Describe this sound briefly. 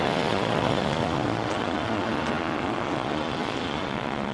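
A motor vehicle engine running close by.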